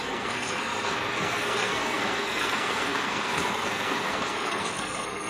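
A vehicle engine running steadily and loud, heard as an even noise, with voices under it.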